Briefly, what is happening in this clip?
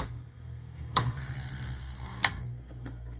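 Two Beyblade Burst spinning tops battling in a plastic stadium.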